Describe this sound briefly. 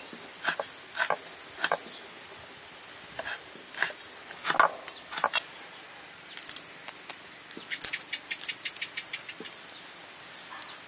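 A large cleaver chopping lemongrass and chilies on a wooden chopping board: irregular sharp knocks of the blade striking the board, bunched into quicker cutting in places.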